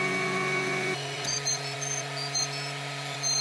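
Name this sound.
3D printer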